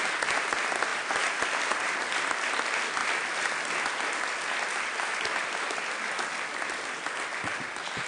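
A lecture-hall audience applauding at the end of a talk: sustained, even clapping that fades away near the end.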